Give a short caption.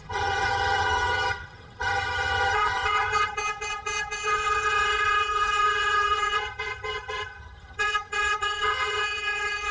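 Car horns honking: long held two-tone blasts and runs of short taps, broken by two brief pauses, over a low rumble of road traffic.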